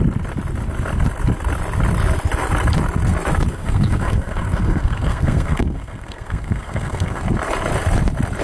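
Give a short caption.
Wind buffeting the microphone, a rough, gusting rumble that rises and falls.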